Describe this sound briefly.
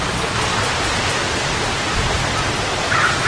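Steady outdoor hiss of ambient noise.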